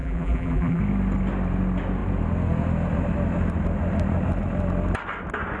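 Motorcycle engine running as the bike rolls slowly at low speed. The engine note drops away briefly about five seconds in, then picks up again.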